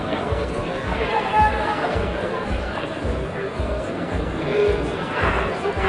cologne, gloria, audience before concert
inside the club hall - audience before a concert
soundmap nrw - social ambiences and topographic foeld recordings
gloria, apostelnstraße